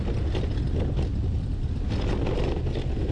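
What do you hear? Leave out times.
Bicycle ride heard through a GoPro's microphone: a steady low rumble of wind on the mic, with frequent small clicks and rattles from the bike and the road surface.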